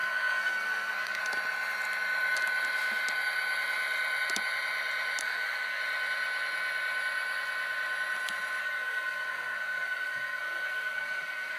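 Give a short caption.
Soundtraxx Tsunami sound decoder in an HO-scale Athearn Genesis SD70 model locomotive, playing a diesel engine running through the model's small speaker: a thin, steady drone of stacked tones.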